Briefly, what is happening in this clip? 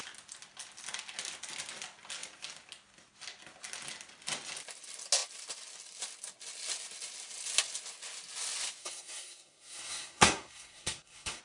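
Plastic mailer bag and plastic-wrapped clothes rustling, crinkling and tearing as a parcel is opened and unpacked by hand, with a few sharp knocks.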